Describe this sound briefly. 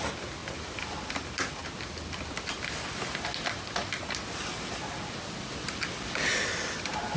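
Screwdriver working a motorcycle battery's terminal screw: scattered small metallic clicks and scrapes.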